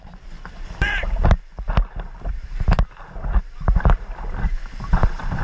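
Paddle raft running river rapids: a steady low rumble of rushing water and wind on the microphone, many sharp splashes and knocks of paddles and water against the raft, and a brief shout about half a second in.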